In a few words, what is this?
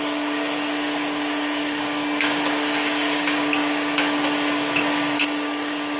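heat gun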